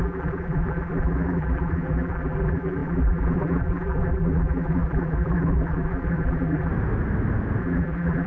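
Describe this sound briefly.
Steady rushing of wind buffeting the microphone, mixed with small waves washing in around the wading crew and hull.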